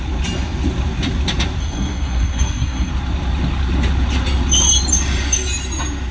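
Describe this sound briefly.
GE 50-ton diesel switcher locomotive running as it moves cars slowly through the yard.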